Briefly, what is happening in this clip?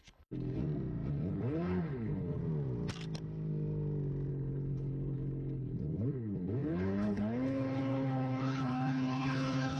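Ski-Doo Summit 850 E-TEC Turbo R snowmobile's turbocharged two-stroke engine revving up and down.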